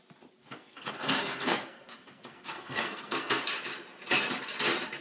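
English bulldog waking up in a wire crate, making several loud noisy snorts and snuffling breaths in clumps, starting about a second in.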